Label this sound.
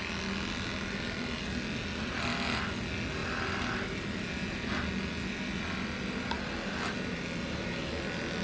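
hair clippers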